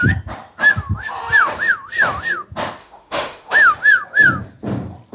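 Caged Alexandrine parakeets calling: short harsh squawks, and between them a warbling whistle that sweeps up and down about four times a second, in two runs.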